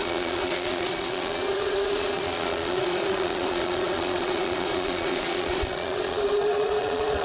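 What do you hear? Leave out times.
Vacuum cleaner running steadily, its motor whine wavering and sagging slightly in pitch.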